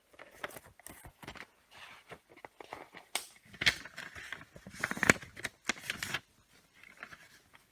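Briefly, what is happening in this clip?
Irregular rustling, clicking and small knocks of things being handled close to the microphone.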